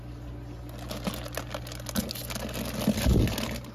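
Clear plastic fish bag crinkling and water sloshing as a hand handles the bag in a bucket, with a louder rustle and bump about three seconds in. A steady low hum runs underneath.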